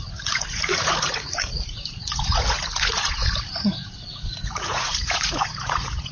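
Morning pond-side ambience: scattered animal calls and a faint steady insect drone over light trickling and splashing of water.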